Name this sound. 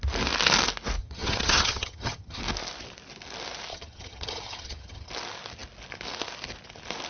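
slime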